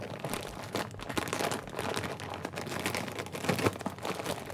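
Clear plastic bag crinkling as hands open it and rummage through the packed contents, an irregular crackle.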